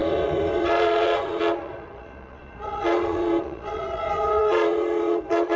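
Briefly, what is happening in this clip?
Amtrak Surfliner cab car horn, a multi-tone air horn chord, sounding a series of blasts. The first few blasts come over the low rumble of a passing train. After an abrupt cut, a longer run of blasts sounds as the train approaches a grade crossing.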